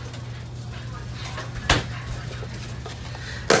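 Low steady hum, then a light knock about two seconds in and a sharp, louder knock near the end: a plastic container of frozen coffee ice cubes being set down on a kitchen counter.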